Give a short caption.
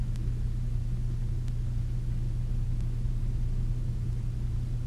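Steady low hum with a faint background rumble.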